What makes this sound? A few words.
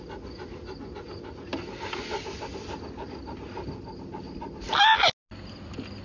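insects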